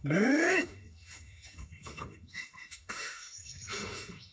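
A voice gives one short rising-and-falling whoop about half a second in, then quiet scattered clicks and knocks with a run of faint high chirps in the middle.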